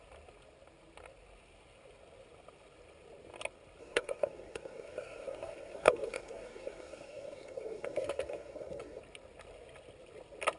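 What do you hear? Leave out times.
Underwater hockey heard from below the surface of a pool: a steady watery rush with scattered sharp clicks and clacks of sticks and puck striking each other and the tiled pool floor.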